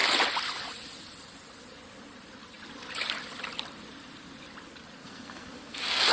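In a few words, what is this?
water splashing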